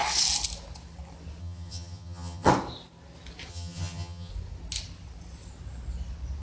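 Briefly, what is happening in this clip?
Granular fertilizer being scooped and scattered into orchid pots: several short rattling, hissing bursts of pellets.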